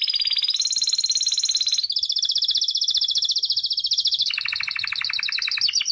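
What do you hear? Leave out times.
Domestic canary singing loudly.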